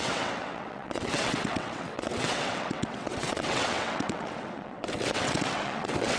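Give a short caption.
Consumer aerial fireworks going off in rapid succession.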